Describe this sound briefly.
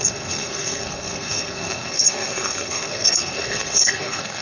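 Computer mouse clicks, a handful of short sharp clicks, several in quick pairs, over a faint steady hum.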